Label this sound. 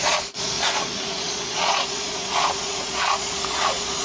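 paint scraper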